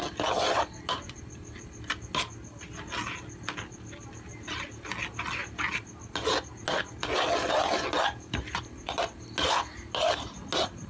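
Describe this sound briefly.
Metal ladle scraping and clinking against an aluminium wok while stirring sugar as it melts into caramel.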